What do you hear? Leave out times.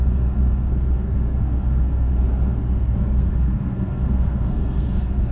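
A car driving steadily, its engine and road noise a constant low rumble.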